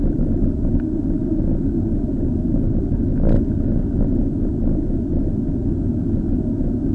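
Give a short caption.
Steady low wind and road rumble on the microphone of a camera riding on a moving bicycle.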